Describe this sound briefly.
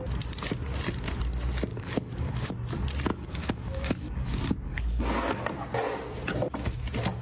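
Close-up handling of plastic storage boxes and wrapped packs: frequent taps and clicks with scraping slides as packs are set into a clear plastic bin.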